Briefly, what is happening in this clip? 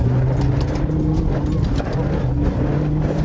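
Suzuki Grand Vitara rally car's engine under hard driving, heard from inside the cabin, its pitch climbing and dropping again and again, with frequent sharp knocks and rattles from the car running over the rough dirt track.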